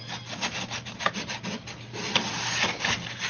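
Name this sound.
rustling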